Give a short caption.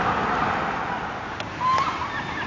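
Steady rushing of water.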